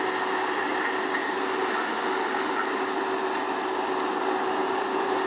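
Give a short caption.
Galotrax 300 tracked forestry mulcher running steadily as it shreds branches and brush. Its machinery gives off a continuous loud noise with a steady whine through it.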